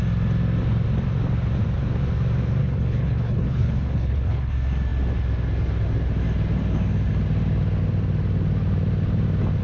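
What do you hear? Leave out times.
A motor vehicle's engine and road noise during a ride, loud and steady, holding an even speed with no revving or gear changes.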